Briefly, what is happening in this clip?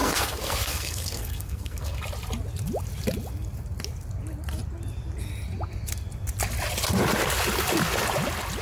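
Pond water splashing and sloshing as macaques swim and clamber out onto the stone steps, dripping.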